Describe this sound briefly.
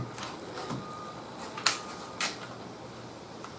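Sharp clicks from a Glock 19 pistol being worked in the hands, as the trigger is pressed and the slide shifts without the gun firing. A few single clicks come first.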